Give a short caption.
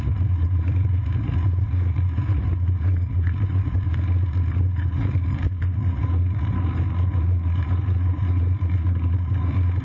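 Steady, loud low rumble of strong wind and riding vibration on a bicycle-mounted camera moving along a paved path, unchanging throughout.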